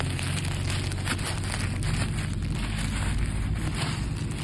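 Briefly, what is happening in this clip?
Black plastic mailer bag of a parcel crinkling and rustling as hands grip and pull at it.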